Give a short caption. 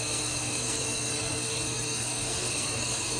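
Live steam hissing steadily through a Dunham No. 1 steam trap and out of its outlet, with a steady low hum beneath. The trap has failed to seal back up and is blowing steam through.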